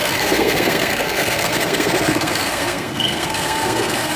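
Electric hand mixer running steadily, its beaters whirring in a bowl of cheesecake batter.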